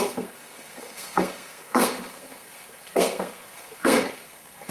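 Slow footsteps on a hard floor, about one a second, each a short knock that dies away quickly, sometimes doubled.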